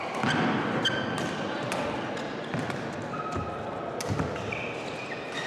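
Badminton rally: several sharp racket strikes on the shuttlecock, with shoes squeaking briefly on the court floor and thudding footfalls.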